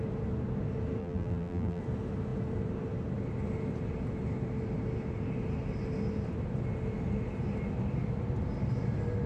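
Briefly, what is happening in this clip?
Inside a V/Line VLocity diesel multiple unit running at speed: a steady rumble of wheels on the track and the train's running noise.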